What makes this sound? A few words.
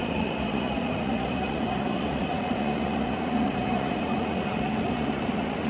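subway train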